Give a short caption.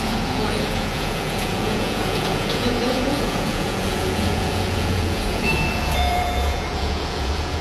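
Passenger lift car travelling down.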